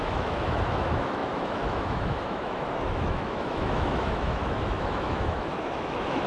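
Small Mediterranean waves breaking and washing up on a sandy beach, a steady surf.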